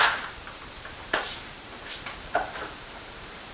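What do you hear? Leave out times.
A brown paper bag and a plastic bag inside it crinkling and rustling as they are handled.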